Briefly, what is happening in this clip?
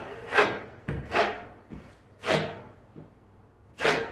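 Drywall knife scraping joint compound across a drywall wall in short, quick swipes, some two dozen strokes at uneven intervals.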